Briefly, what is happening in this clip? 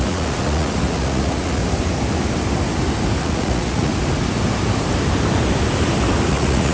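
Water spilling over a curved concrete dam spillway and crashing into whitewater below.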